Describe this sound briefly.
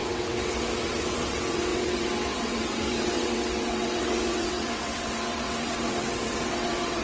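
Pressure washer running, a steady motor-and-pump hum with the hiss of the water jet striking tiles.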